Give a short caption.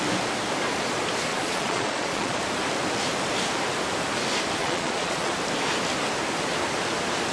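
Steady hiss of recording noise, with a few faint, soft swishes from a fluffy powder brush being swept across the face.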